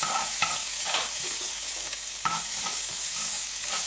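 Minced garlic and ginger sizzling steadily in hot olive oil in a frying pan, while a wooden spoon stirs and scrapes across the pan bottom in repeated short strokes.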